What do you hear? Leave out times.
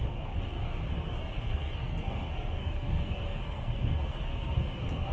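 Passenger train running along the track, heard from on board: a steady low rumble of wheels on rails.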